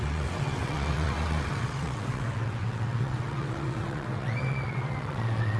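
Road traffic on a city street: a steady low car engine hum with tyre noise, growing louder about five seconds in. A brief wavering whistle-like tone sounds over it shortly before that.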